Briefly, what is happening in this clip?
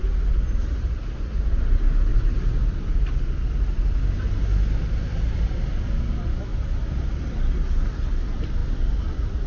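City street ambience: road traffic running steadily past, with indistinct voices of people nearby. A continuous low rumble dominates throughout.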